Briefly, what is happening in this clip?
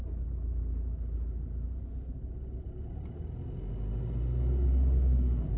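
Road and engine noise of a moving car heard from inside the cabin.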